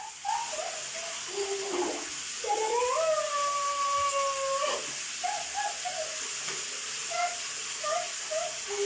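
A woman's high voice in wordless calls: one long, high drawn-out whoop about two and a half seconds in, then short bursts of laughter.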